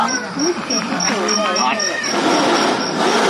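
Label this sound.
insect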